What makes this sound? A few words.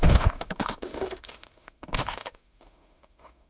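car chime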